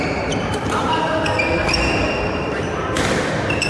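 Badminton doubles rally in a large hall: sharp racket strikes on the shuttlecock at the start and about three seconds in, with short high squeaks of players' shoes on the court floor in between, over background chatter.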